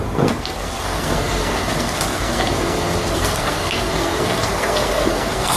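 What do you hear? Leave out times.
Freshly fried vegetable tempura crackling: a soft steady hiss with scattered small pops and clicks.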